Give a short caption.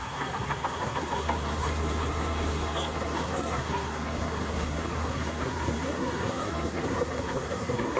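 Heavy earthmoving machinery at work.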